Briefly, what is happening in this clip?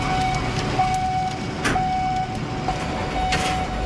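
Container quay crane machinery running.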